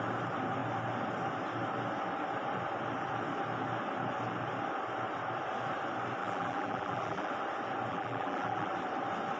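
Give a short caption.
Steady background hum and hiss, even and unchanging, with a constant mid-pitched tone running through it.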